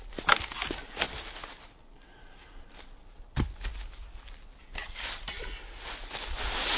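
Dry leaves crunching underfoot and sharp wooden knocks and snaps as firewood is handled, with one heavier thud about three and a half seconds in. Near the end a bow saw starts rasping through a branch.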